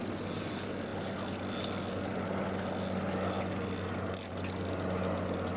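Boat's outboard motor running steadily at low throttle, a steady hum under a hiss.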